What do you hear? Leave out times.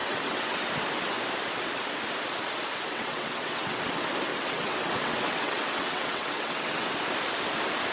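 Ocean surf washing onto a sandy beach: a steady rush of noise that rises and falls gently with the waves.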